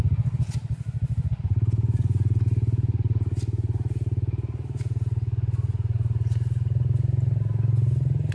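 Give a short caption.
An engine running steadily with a low hum.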